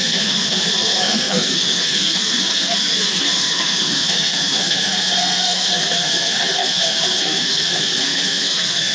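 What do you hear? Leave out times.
Steady high-pitched droning hiss that holds an even level throughout.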